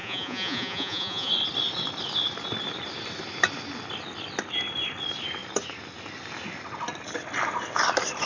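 Fish curry simmering in an aluminium kadai, sizzling with a few sharp pops. A high chirping sound runs behind it.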